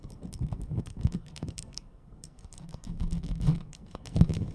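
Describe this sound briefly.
Manual hand hair clippers worked close against a fur-covered microphone: bursts of rapid clicking snips, with low rubbing on the furry cover in the louder bursts and short pauses between them.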